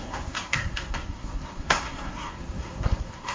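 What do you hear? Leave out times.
American bully dog moving about in a wire crate.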